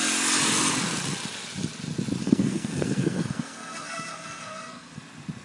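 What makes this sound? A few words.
motorised bicycle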